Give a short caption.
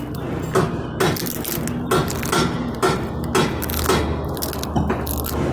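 A dog chewing on something hard.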